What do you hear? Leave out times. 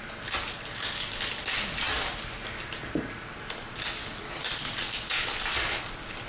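Skybox Metal Universe hockey card packs being ripped open one after another: irregular crinkling and tearing of the wrappers and cards being handled.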